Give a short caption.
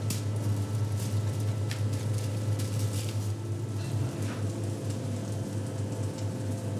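Kitchen handling sounds: scattered sharp clicks and knocks as a knife and gloved hands work on grilled meat and bread over a slate serving board, over a steady low hum.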